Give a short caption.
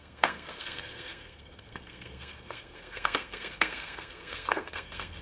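A sheet of A4 paper handled and folded in half by hand: scattered crackles and taps of the paper.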